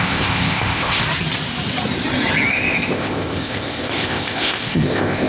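Wind noise on the microphone outdoors, with scattered faint footsteps on wet, leaf-covered pavement.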